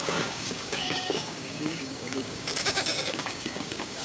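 A wooden rolling pin being worked over dough on a round rolling board, with a quick run of light knocks a little before the end. Faint pitched calls, bleat-like, sound briefly in the background about a second in.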